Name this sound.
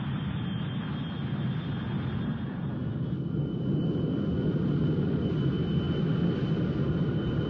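rumble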